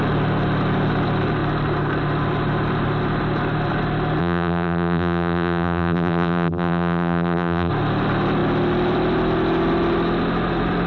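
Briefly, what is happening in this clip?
CFMOTO 650MT motorcycle's parallel-twin engine running while riding, heard from a camera mounted on the bike, its note shifting up and down in pitch with the throttle through a series of bends.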